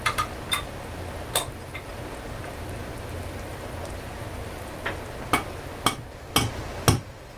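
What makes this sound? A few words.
chainsaw parts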